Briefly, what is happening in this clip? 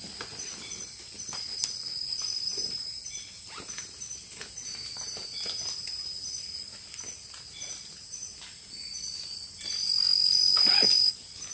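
Insects singing.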